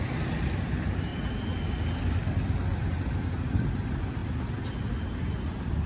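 Steady low road-traffic noise from cars and motor vehicles passing along a city street.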